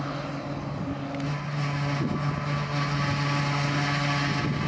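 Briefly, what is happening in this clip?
Claas Jaguar 940 forage harvester running under load while picking up and chopping grass, a loud, steady engine and chopper hum, with a tractor running alongside.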